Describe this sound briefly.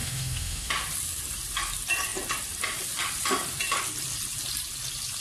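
Sliced onions sizzling in hot oil in an aluminium pressure cooker.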